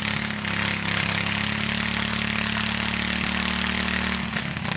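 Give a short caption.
Harley-Davidson VFD 1200cc V-twin engine driving a Dolmar Type C two-man chainsaw through a fir trunk, running steadily under cutting load.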